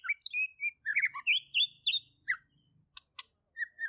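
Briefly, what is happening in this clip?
White-rumped shama singing.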